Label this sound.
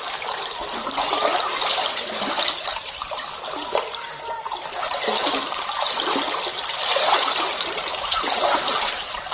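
wading water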